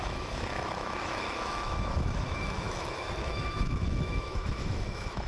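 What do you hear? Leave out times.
An MD 902 Explorer air-ambulance helicopter lifting off and climbing away. Its turbines give a steady high whine over the beating of the main rotor, and the low rumble grows louder as it rises.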